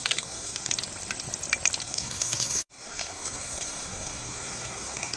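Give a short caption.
Samosas deep-frying in hot oil.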